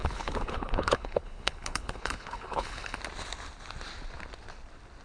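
Footsteps and brush-pushing through dry leaf litter, grass and twigs: irregular crackling and rustling that thins out near the end.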